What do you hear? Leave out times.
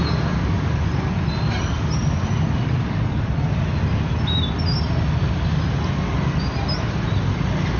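Motorcycles and scooters riding off a docked vehicle ferry, their small engines running over a steady low engine rumble, with brief high-pitched tones now and then.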